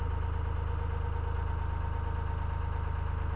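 Narrowboat's inboard diesel engine running steadily while under way, with a strong low hum and an even, fast beat.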